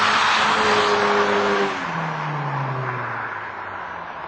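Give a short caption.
Modified Volkswagen GTI's 2.0-litre turbocharged four-cylinder accelerating hard past.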